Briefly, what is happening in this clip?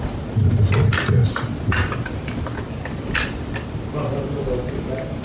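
Scattered plastic clicks and light knocks from handling a clamp meter while fitting a 9-volt battery and its battery cover.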